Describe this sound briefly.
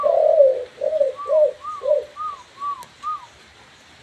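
Spotted dove cooing in bursts of about five quick coos.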